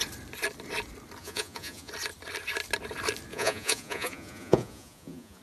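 Gloved hands handling and turning a machined metal lightsaber hilt: soft rubbing and a string of small irregular clicks, with one sharper click about three-quarters of the way through.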